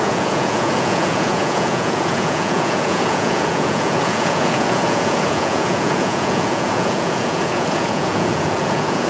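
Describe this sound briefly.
River water flowing in a steady, unbroken rush, even in level throughout.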